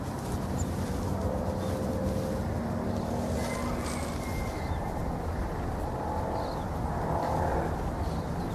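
Outdoor ambience: a steady low rumble of wind on the microphone, with a few faint, brief distant bird calls.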